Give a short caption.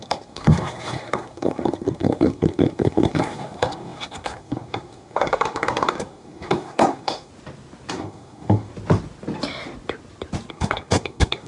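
Fingertips and nails tapping and scratching quickly on a notebook cover: irregular runs of sharp taps mixed with scratchy rustling, in short stop-start bursts.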